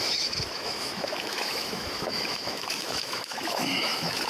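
Shallow river current rushing over rocks close by, with small irregular splashes at the surface.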